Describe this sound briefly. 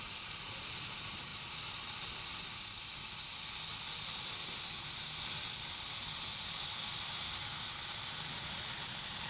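Narrow-gauge steam locomotive hissing steam steadily.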